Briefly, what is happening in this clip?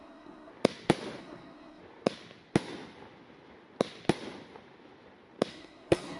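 El Gato Kamuro 45-shot F3 firework battery firing in quick succession.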